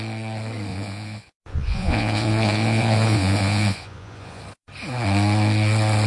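Sleeping French bulldogs snoring: three long, low snores, each about two seconds and steady in pitch. The first is cut off short at an edit.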